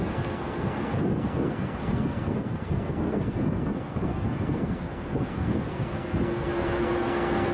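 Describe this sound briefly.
Jet engines of taxiing airliners, a steady noise with a faint hum that comes and goes, mixed with wind on the microphone.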